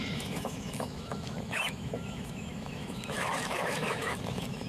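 Fishing reel's drag giving line in short zipping, clicking bursts as a hooked redfish pulls: one sharp burst about two seconds in and a longer run of clicks near the end, over a faint steady background.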